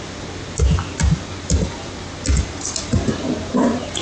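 Computer keyboard typing: about eight faint, separate key clicks at an uneven pace as a word is typed.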